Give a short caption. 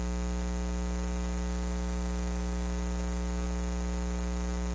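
Steady electrical mains hum with many overtones over a faint hiss, unchanging throughout.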